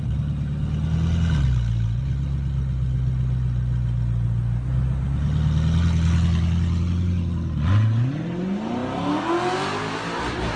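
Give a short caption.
Audi R8 engine idling.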